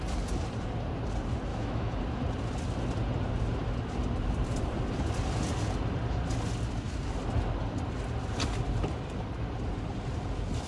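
Steady low rumble of tornado winds buffeting a vehicle, heard from inside the cab, with a couple of brief sharp taps as debris flies past.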